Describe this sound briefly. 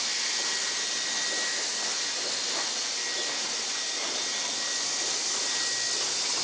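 Komori Sprint single-colour sheetfed offset press running at printing speed: a steady hissing whir with a faint high whine over it and a few brief clicks.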